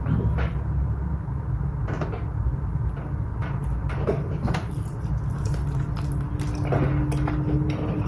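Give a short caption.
A person chewing and biting into buffalo chicken wings, with scattered small clicks and smacks, over a steady low background hum.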